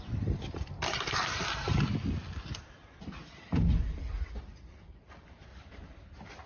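A rush of noise for a couple of seconds, then a single heavy thump about three and a half seconds in, followed by faint room tone.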